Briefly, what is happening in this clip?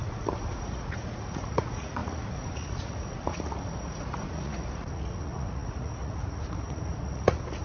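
Tennis balls struck with rackets on an outdoor court.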